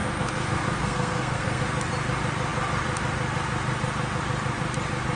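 Kubota DC-105X rice combine harvester running while cutting rice: its diesel engine and threshing machinery give a steady, even hum with a few faint ticks.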